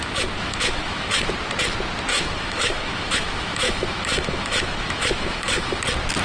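Flint fire-starter rod struck over and over with a scraper, sharp rasping strokes at about two a second, as sparks are thrown onto a pile of tinder that does not catch.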